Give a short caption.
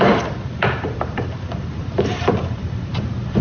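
Scattered clicks and knocks from handling a straight-line mat cutter: a measuring stop set on its rail and a sheet of mat board slid into place under the cutting bar.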